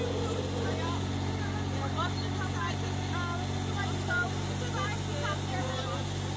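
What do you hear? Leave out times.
Pickie Puffer miniature train running with a steady, even low drone as it carries its passengers along, with faint voices over it.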